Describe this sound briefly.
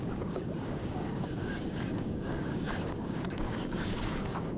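Wind buffeting the microphone in a steady low rumble, with sea water lapping around a kayak.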